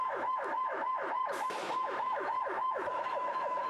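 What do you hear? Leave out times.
Police vehicle siren sounding loud and continuous in a fast, regular warble.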